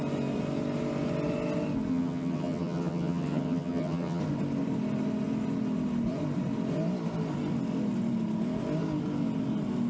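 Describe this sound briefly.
Kawasaki H1 Mach III's three-cylinder two-stroke engine running at low speed as the bike is ridden at walking pace.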